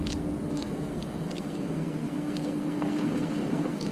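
Steady low hum of a distant motor, holding one even tone, with a few faint clicks and taps over it.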